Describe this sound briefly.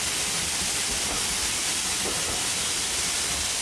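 Passenger coaches of a steam-hauled train rolling past close by, under a steady loud hiss.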